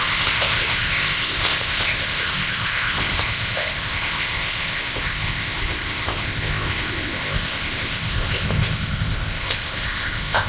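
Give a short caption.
Chinese cabbage stems sizzling in a hot wok over medium-high heat while a metal spatula stirs and turns them, with scattered clicks of the spatula against the pan.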